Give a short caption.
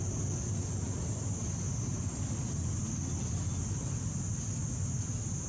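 Steady outdoor ambience: a continuous high-pitched insect drone with low wind rumble on the microphone underneath.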